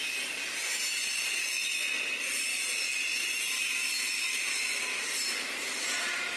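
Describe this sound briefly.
Loud, steady, harsh workshop noise: a rasping hiss that dips briefly now and then.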